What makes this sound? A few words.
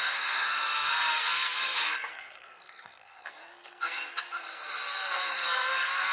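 chainsaw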